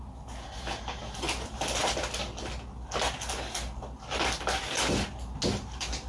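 Rummaging: an irregular run of rustles and light knocks as things are moved about and searched through, starting about half a second in, with several louder crackles over the next few seconds.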